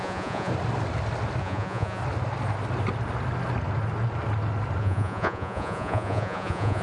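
Yamaha 150 outboard motor running at low speed, a steady low hum, over the wash of water. A single sharp knock about five and a half seconds in.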